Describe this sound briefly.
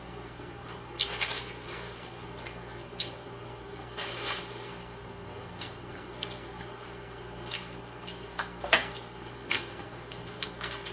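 A person chewing food with the mouth close to the microphone: wet chewing and lip smacks with scattered sharp clicks, over a steady low hum.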